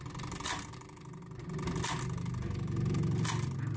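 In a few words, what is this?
fire alarm mechanism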